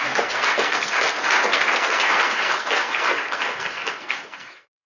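Lecture audience applauding, many hands clapping together; the applause cuts off suddenly near the end.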